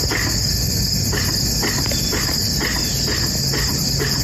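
Evening insect chorus: crickets trilling steadily and high-pitched, with irregular faint clicks over a low rumble.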